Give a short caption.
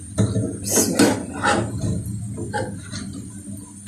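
A wire-mesh frying skimmer clinking and scraping against a steel frying pan at irregular intervals as fried pakoras are scooped out of the oil, over a faint steady sizzle of the hot oil.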